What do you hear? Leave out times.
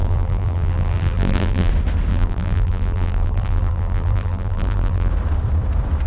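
Wind buffeting the microphone of a camera mounted on a moving car's roof: a steady, heavy low rumble.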